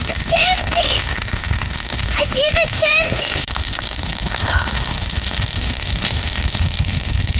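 Bonfire of burning wooden pallets crackling with many quick sharp pops, while children's high voices call out a few times.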